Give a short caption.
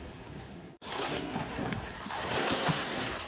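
A faint low rumble with scattered clicks.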